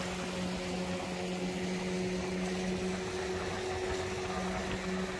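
Outboard motor running steadily at speed on a small wooden boat, a constant drone, with water rushing and splashing along the hull.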